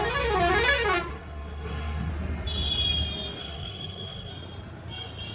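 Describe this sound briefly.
Busy town traffic heard from a moving two-wheeler, over a steady low rumble of engine and wind.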